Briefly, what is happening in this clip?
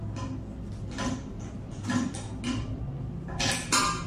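Metal clicking of a small wrench tightening the nuts that hold a barber chair's steel base plate.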